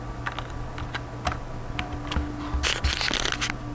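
Computer keyboard typing: a few scattered keystrokes, then a quick run of louder keystrokes near the end.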